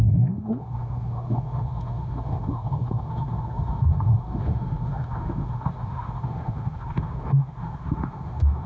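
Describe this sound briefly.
Underwater pool sound picked up by a submerged phone: a steady muffled rumble with low gurgles and thuds from people holding their breath under the water.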